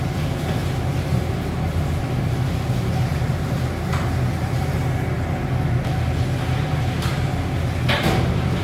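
Steady low rumble of a high-pressure gas wok burner running full, with a few short metal clatters of the spatula and wok against the stove, the loudest about eight seconds in as the wok is lifted.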